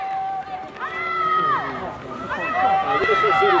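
Several people shouting encouragement over one another, some calls drawn out long, as at a track race.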